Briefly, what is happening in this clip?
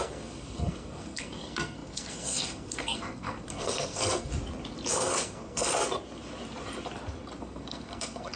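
Close-miked eating.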